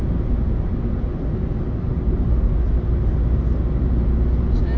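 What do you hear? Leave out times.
Steady low rumble of a car cruising at highway speed, heard from inside the cabin: tyre and engine noise on a smooth, newly built highway surface.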